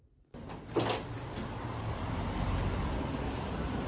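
City street traffic with a car passing close, and wind rumbling on the microphone. It begins suddenly about half a second in, after a moment of near silence.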